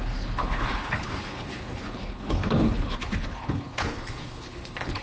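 Replacement radiator knocking and clunking against the car's radiator support as it is lowered into place: a few knocks with smaller clicks between, the loudest about two and a half seconds in and another about a second later.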